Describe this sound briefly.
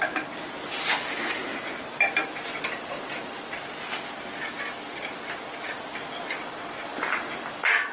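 Irregular light metallic clicks and taps from hands working on a mountain bike wheel's spokes, as loose spokes are checked and tightened.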